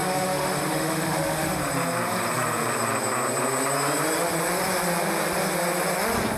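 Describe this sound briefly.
A multirotor drone's electric motors and propellers whining steadily, heard close up from on board.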